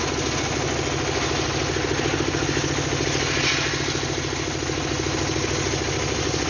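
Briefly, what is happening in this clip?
Homemade engine-driven circular saw bench running steadily while very hard timber is ripped into planks.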